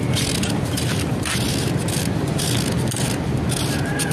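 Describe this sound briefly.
Kitchen knife peeling a raw turnip: faint, irregular scraping and snicking of the blade through the skin, with a few sharper clicks.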